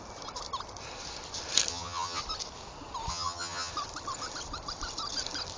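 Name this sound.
pheasant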